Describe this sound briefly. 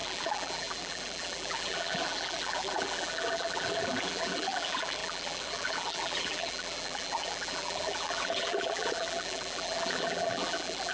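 Underwater water sound: a steady trickling and gurgling wash with many short, irregular bubbly blips scattered through it.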